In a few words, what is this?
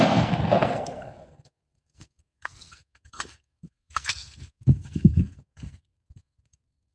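shotgun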